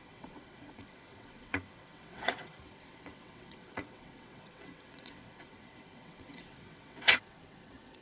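Scattered small clicks and taps of parts being handled on a diecast metal model aeroplane while a small electric motor is fitted into its nose, the loudest click near the end.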